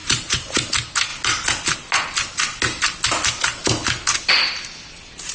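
Stone pestle pounding in a stone mortar, about five quick knocks a second as it strikes through onions, garlic, chillies and fried anchovies to make a spice paste. The pounding stops about four and a half seconds in on one of its loudest knocks.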